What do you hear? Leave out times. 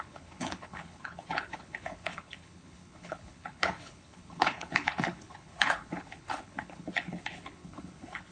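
Doberman pinscher puppy eating from a plastic tub: irregular crunching, chewing and clicking that comes in clusters.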